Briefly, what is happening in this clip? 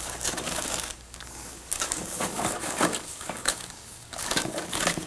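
Thin insulated wires of a twisted-pair telephone cable rustling and crinkling between fingers as they are twisted, with scattered small clicks and ticks.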